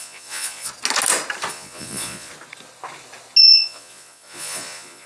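Wiegand proximity card reader at a door giving one short, clear beep about three and a half seconds in, acknowledging a key card held up to it. Before it, a brief scuffing handling noise about half a second in.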